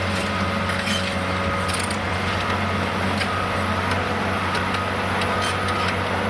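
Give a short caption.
Cat 390D high-reach demolition excavator's C18 diesel engine running steadily under hydraulic load. Scattered sharp knocks and cracks come as the demolition jaws work the concrete.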